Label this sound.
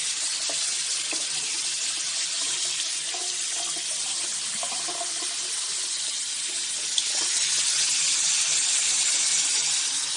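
water tap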